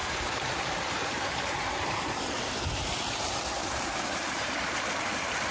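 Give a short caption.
Water pouring from spouts into a stone pool.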